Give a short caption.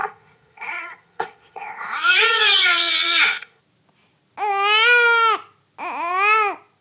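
Two-week-old newborn crying while fussing and unable to settle to sleep: a few short whimpers.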